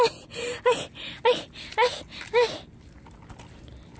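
Baby's short, high-pitched cooing calls, each rising and falling in pitch, about five in a row a little over half a second apart, stopping a little under three seconds in.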